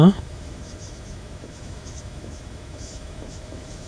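Marker pen writing on a whiteboard: a string of faint, short strokes spread over a few seconds.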